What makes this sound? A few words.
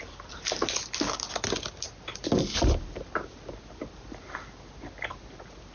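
candy wrapper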